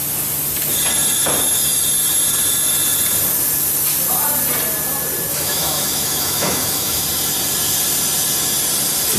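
Vacuum forming machine running, with a loud steady hiss of air. A high whistle sounds over it twice, for a few seconds each, and there are a few light knocks.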